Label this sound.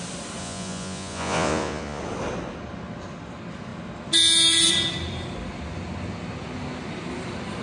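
subway train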